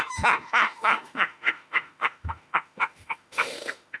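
A man laughing hard in a long run of quick, breathy bursts, about four a second, growing fainter as it goes, with a longer breathy sound near the end.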